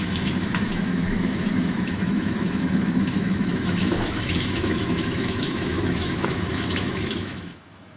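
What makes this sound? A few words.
rushing noise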